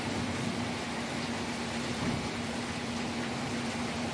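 Heavy rain pouring down in a steady hiss, over a steady low machine hum.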